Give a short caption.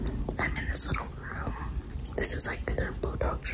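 A woman whispering close to the microphone.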